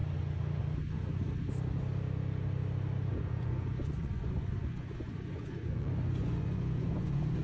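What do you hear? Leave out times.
ATV engine running steadily under way on a dirt trail.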